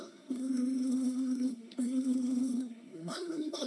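A man's voice holding two long, steady, low notes, each about a second, with a short break between them, a drawn-out vocal effect rather than ordinary words.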